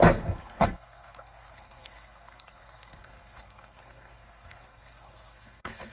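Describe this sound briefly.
Beaten eggs sizzling in butter in a cast-iron skillet.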